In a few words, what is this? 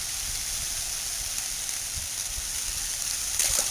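fish splash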